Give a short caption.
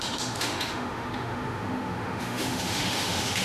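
Bathroom sink faucet running into the basin.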